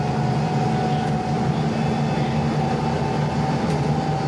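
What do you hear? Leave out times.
Volvo D5K-240 four-cylinder diesel of a double-decker bus running steadily under way, heard from inside on the upper deck. A thin whine sits above the engine note and rises slightly in pitch.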